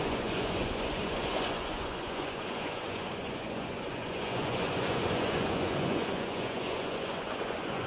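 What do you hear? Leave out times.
Lake Michigan waves breaking and washing up the shore.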